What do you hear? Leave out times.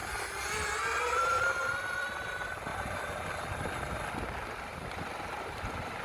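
SYL-08 V3 electric mountainboard's motors whining over a steady rumble of wheels and wind.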